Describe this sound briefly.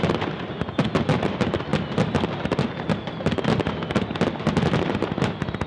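Aerial firework shells bursting in rapid, overlapping succession: a dense, continuous string of bangs and crackles with a deep rumble underneath.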